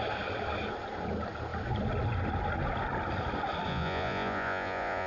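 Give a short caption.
Underwater recording of a diver breathing on a vintage double-hose scuba regulator.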